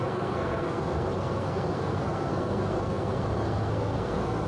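Lorry engine running steadily, heard inside the tractor unit's cab as an even low drone with a hiss over it.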